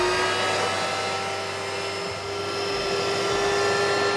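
Wet/dry shop vacuum motor reaching full speed in the first half-second with a rising whine, then running steadily while its hose draws water out of a pool skimmer line.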